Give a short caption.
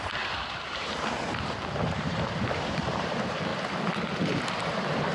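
Wind gusting over the microphone, with sea washing on a rocky shore. A few sharp ticks stand out.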